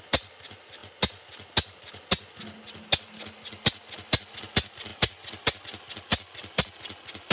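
One-third scale Robinson hot-tube-ignition oil engine replica running on paraffin: sharp firing beats about two a second, slightly uneven, with lighter ticks between them.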